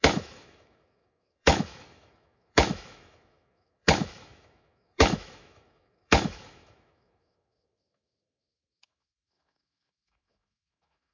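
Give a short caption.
A shot-timer start beep.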